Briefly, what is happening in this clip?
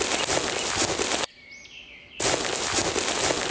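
Dry sand poured and sprinkled onto a board.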